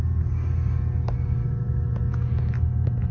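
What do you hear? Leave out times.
A steady low rumble.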